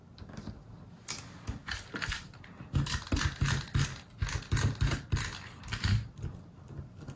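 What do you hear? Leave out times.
Small paper letters handled and pressed down by hand onto cardstock.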